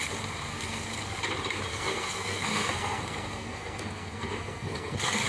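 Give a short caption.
Cat 313F hydraulic excavator's diesel engine running steadily while the machine demolishes a wooden house, with bursts of crunching and clattering from breaking timber and corrugated sheet metal.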